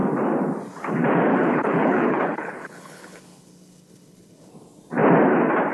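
Dynamite explosions going off one after another. One blast is dying away at the start, a second hits about a second in and carries on for over a second before fading, and a third hits just after five seconds.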